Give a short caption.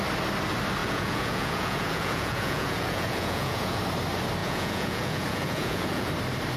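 Large centrifugal fans of an industrial grain dryer running: a loud, steady rush of air over a low motor hum.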